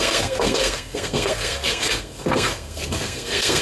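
A wooden stick scraping and knocking around inside a dried calabash gourd in irregular strokes, rubbing soot from the stick onto the gourd's inner wall to prepare it for holding milk. A sharper knock comes about two and a half seconds in.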